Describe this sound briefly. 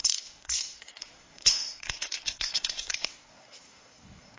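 Metallic clicks, taps and short rattles as an aluminium extrusion profile and a MayTec universal connector are handled and fitted together.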